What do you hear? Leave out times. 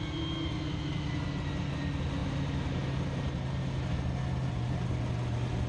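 Monster truck engine heard from inside the cab.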